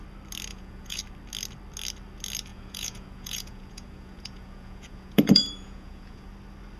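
Ratchet wrench clicking about twice a second as a T30 Torx bit backs out the screw holding the camshaft position sensor target magnet; the clicks thin out to a few faint ticks about four seconds in. About five and a half seconds in comes a single sharp metallic clank with a brief ring.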